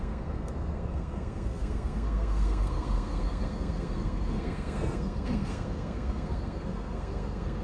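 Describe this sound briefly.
Car road and engine noise.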